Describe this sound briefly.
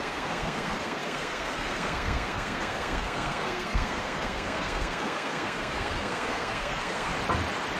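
River water rushing steadily over rocks below a dam, with gusts of wind buffeting the microphone.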